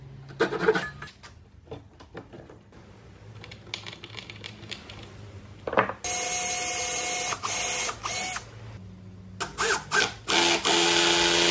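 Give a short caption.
Woodworking shop sounds in short edited pieces.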